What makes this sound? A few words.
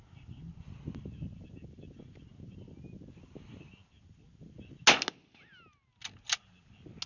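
rifle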